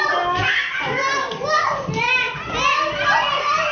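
Several young children shouting and squealing in play, with high-pitched voices throughout.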